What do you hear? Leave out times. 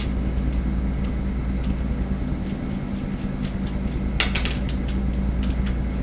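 A steady low electrical hum with a few sharp clicks and clatters, four louder ones spread through, of hard plastic parts and hand tools being handled on a table.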